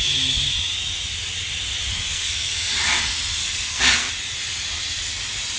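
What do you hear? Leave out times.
Steam locomotive standing with steam hissing steadily, broken by about six short, sharp pops at irregular intervals.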